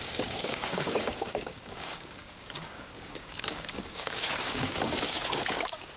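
Wooden boards of a makeshift bridge breaking and clattering as it is pulled apart, in two loud spells: one at the start and another about four seconds in.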